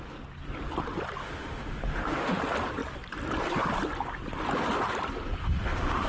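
Marsh water sloshing and splashing in swells about once a second, as if someone is wading through it.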